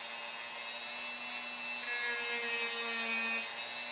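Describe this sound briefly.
Tacklife rotary tool with a sanding drum running at a steady whine while a small ABS plastic tab is ground against it. A gritty rasp comes in about five separate passes each time the drum bites the plastic.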